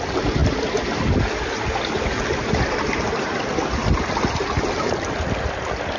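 Wind rushing steadily and buffeting the microphone in gusts, with several low thumps.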